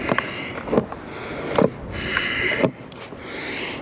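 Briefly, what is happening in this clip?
Skateboard on a concrete sidewalk.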